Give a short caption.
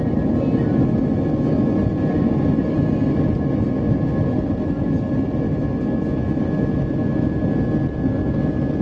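Cabin sound of an Airbus A320-232 on its takeoff roll: IAE V2527 turbofan engines at takeoff thrust, a steady high whine over a dense rumble.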